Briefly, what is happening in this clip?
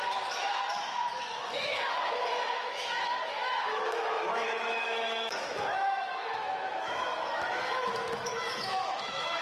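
Live sound of a basketball game in a gymnasium: the ball bouncing on the hardwood court amid an indistinct hubbub of crowd and player voices, echoing in the large hall.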